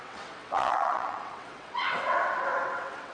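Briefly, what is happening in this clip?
A dog barking.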